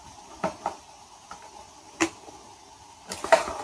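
Plastic film being handled and peeled: a few soft clicks, then a longer crackling rustle near the end as a backing sheet of a TPU screen protector is pulled away.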